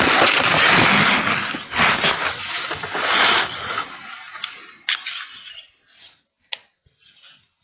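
Rustling and handling noise close to the microphone as the handheld camera is swung down among tall grass, loud for the first half and ending about four seconds in. A few sharp clicks follow, one about five seconds in and one near seven seconds.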